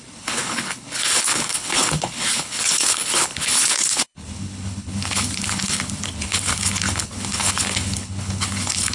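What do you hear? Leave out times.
Slime being squeezed and pressed by hand, giving sticky crackles, clicks and pops in a few short clips.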